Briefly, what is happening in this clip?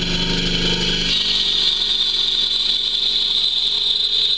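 Bandsaw running and ripping through a laminated wood blank: a steady high whine with the noise of the blade cutting.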